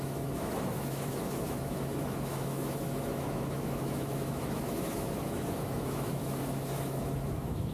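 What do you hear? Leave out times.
A 25-foot Boston Whaler motorboat running at speed: a steady low engine hum under a constant rush of wind and water.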